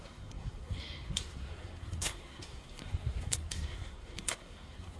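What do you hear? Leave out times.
A heavily modified British MOD survival knife chopping hard pine, an axe's job done with a knife.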